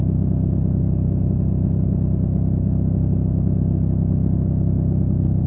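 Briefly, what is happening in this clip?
KTM 1290 Super Adventure S's V-twin engine through a Wings aftermarket exhaust, heard from the rider's seat on the move.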